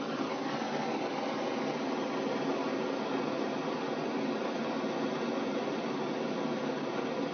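Handheld gas blowtorch burning with a loud, steady hiss.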